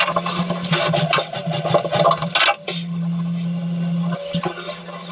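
A paintbrush dabbing and stroking resin into fibreglass cloth, heard as a quick run of soft taps and scrapes that stops about two and a half seconds in. A steady low hum runs underneath.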